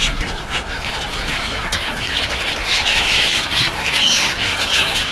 Náplavka, Feeding of gulls and swans - AIR VERSION
Feeding of gulls and swans in freezy sunday afternoon in the bank of Smíchov. (air version)
23 November 2008, 18:20